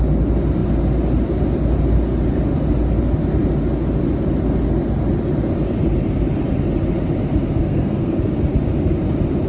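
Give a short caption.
Steady engine and airflow noise inside the cabin of a Boeing 757-200 on descent, heard at a window seat beside the wing.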